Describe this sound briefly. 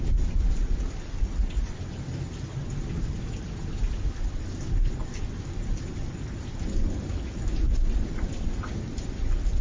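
Steady rain falling, with thunder rolling low beneath it.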